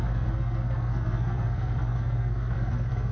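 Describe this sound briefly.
Diesel engine of a small Komatsu crawler bulldozer running steadily as it pushes soil and rock.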